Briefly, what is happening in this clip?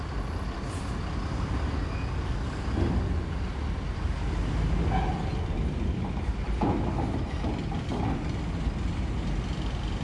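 Mercedes-Benz OH 1526 coach's diesel engine running as the bus drives slowly up a steel ferry ramp.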